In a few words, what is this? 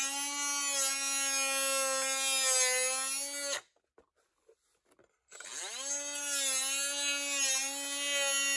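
power tool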